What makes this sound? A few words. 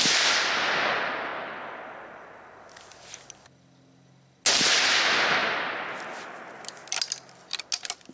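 rifle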